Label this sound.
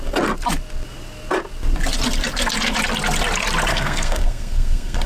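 pouring oil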